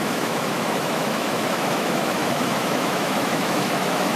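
Volcanic hot spring and steam vents at a steady, vigorous rush: boiling water churning and steam hissing out of the ground, very agitated.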